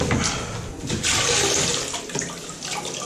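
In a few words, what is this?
water bucket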